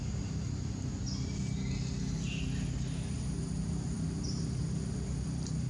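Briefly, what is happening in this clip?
Outdoor ambience.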